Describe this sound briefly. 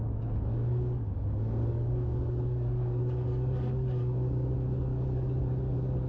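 A race vehicle's engine running hard and steadily.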